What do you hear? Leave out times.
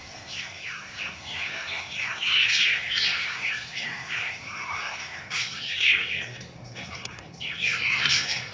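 Budgie chattering in a fast stream of short chirps and squawks, in bouts broken by brief lulls.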